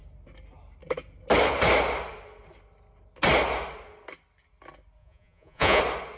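Four gunshots echoing in an indoor shooting range: two in quick succession about one and a half seconds in, another near the middle and one more near the end, each with a ringing tail. Between the shots come a few light metallic clicks of a rifle and its magazine being handled on the bench.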